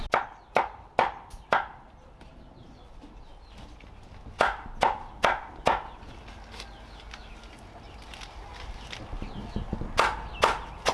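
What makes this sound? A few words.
chopping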